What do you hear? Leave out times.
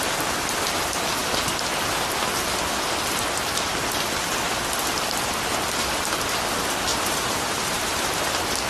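Steady rain falling on a surface, an even hiss scattered with sharp single drop ticks.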